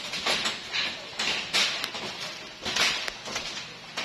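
Demolition crew's hammer blows and knocking on the houses being torn down, a string of sharp, uneven knocks, roughly two a second.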